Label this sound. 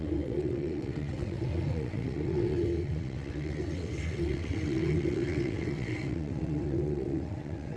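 pigeon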